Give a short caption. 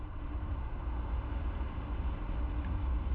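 Motorcycle engine running while under way, with a heavy low wind rumble on the microphone.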